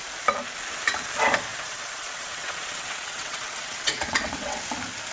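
Thin beef slices sizzling in oil in a hot frying pan, with a few clinks and scrapes of a metal turner against the pan as the slices are turned: a cluster about a second in and another about four seconds in.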